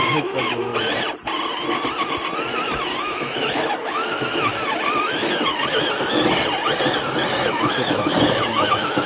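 Electric motor and gearbox of an RC rock crawler whining as the throttle is worked on a rock climb, the pitch rising and falling with each push, with a brief drop-out about a second in.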